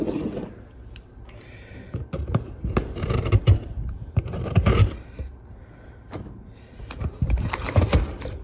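Cardboard boxes and packing tape being handled as a box is unpacked: irregular scraping and rustling with scattered knocks, pausing briefly midway.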